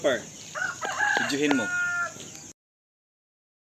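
A rooster crowing once, a single call from about half a second in that ends in a long held note. The sound then cuts off abruptly to dead silence.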